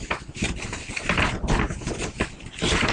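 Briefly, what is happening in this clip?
A sheet of construction paper rustling and crinkling irregularly as it is handled and folded into a triangle.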